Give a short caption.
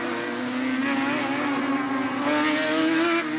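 Kawasaki ZX-10R 1000cc inline-four superbike engine in a Fiat Cinquecento race car running hard on track.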